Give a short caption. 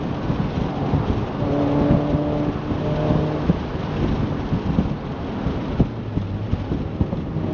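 BBR GTi Super 185–tuned Mazda MX-5 NC's four-cylinder engine accelerating through the gears, its pitch climbing in each gear and dropping at the shifts, several times over, above heavy wind and road rumble.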